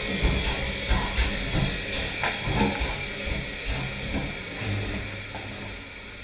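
A steady hiss, strongest in the high range, fading out slowly over several seconds, with a few faint clicks.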